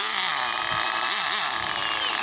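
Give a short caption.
Nitro RC car's small glow-fuel engine running at high revs, a high-pitched whine.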